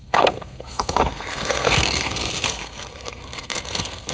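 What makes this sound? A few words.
handling noise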